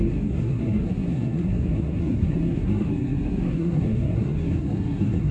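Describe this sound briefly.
Steady cabin noise inside an airliner in flight: engine and airflow drone, low and even, with no change in level or pitch.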